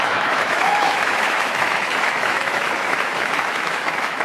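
Studio audience applauding: many hands clapping at once in a steady, dense clatter.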